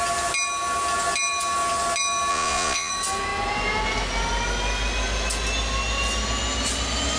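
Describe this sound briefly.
Diesel locomotive going by close.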